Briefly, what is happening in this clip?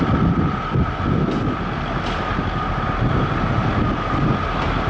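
Class 150 Sprinter diesel multiple unit pulling away under power: steady diesel rumble with a transmission whine that drifts slightly lower.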